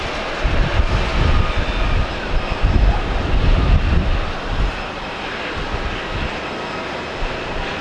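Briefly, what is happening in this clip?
Jet engines of a Boeing 777-300ER, its GE90 turbofans, running as the airliner moves along the runway, heard from afar as a steady roar with an uneven low rumble underneath.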